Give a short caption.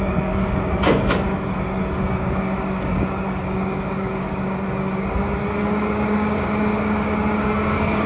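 Diesel engine of a 2007 John Deere 350D LC hydraulic excavator running steadily under hydraulic load as the boom and bucket are worked, with a few sharp clanks.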